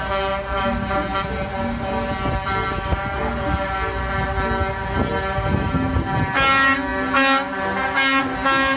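Air horns on a convoy of cement mixer trucks sounding over the rumble of the trucks' engines, with a run of short, louder horn blasts about six and a half to eight and a half seconds in.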